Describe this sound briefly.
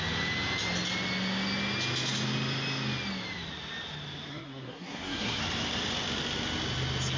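Mercedes-Benz OF-1519 city bus's front-mounted diesel engine heard from inside the cabin while driving.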